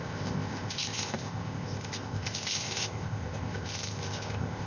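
Hard, deep-fried wheat puris snapped and crumbled by hand over a steel plate: a few bursts of crisp cracking crunches, the sign that the puris have set hard enough to crush for churma. A steady low hum runs underneath.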